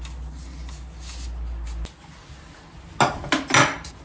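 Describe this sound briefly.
Soft rubbing and handling noises.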